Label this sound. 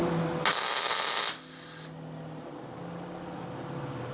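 welder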